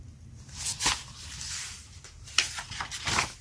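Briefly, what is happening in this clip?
Paper rustling in a few short swishes as the pages of a hardcover picture book are handled and turned.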